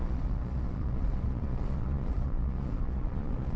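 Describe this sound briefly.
Steady road and engine noise inside a moving car's cabin: a low, even rumble of tyres and engine while driving along a highway.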